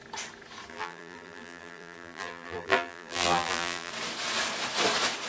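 Plastic packaging rustling and crinkling as parts are handled and pulled out of a box, with a few light knocks; the rustling sets in about halfway through, after a sharper knock.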